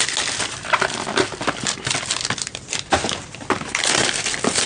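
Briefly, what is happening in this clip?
Packaging being handled at the table: irregular crinkling and rustling with scattered louder crackles.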